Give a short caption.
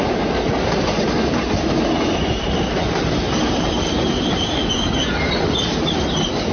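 New York City subway train running by, wheels rumbling on the rails.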